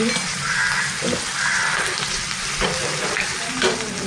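Butterfly chicken deep-frying in a pan of hot oil, sizzling steadily, with a few sharp clicks about two, three and a half and four seconds in.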